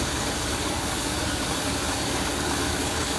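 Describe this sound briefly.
Tractor-driven grain thresher running steadily under load as bundles of cut crop are fed into it, a loud continuous mechanical din with the tractor engine's low hum beneath.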